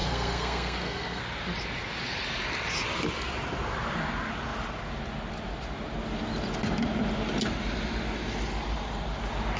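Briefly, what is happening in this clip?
Skoda Enyaq electric car driving, with a steady road and tyre rumble and a few short clicks.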